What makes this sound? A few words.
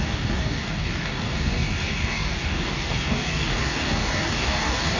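steam locomotive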